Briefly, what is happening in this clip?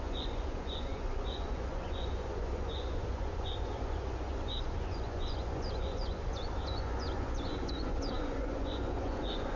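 Two-section 2M62U diesel locomotive, with its two-stroke V12 diesel engines, working under power as a steady low rumble.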